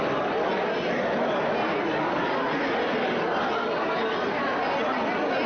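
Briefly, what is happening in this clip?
Speech with crowd chatter: several people talking at once, a woman answering the press among them.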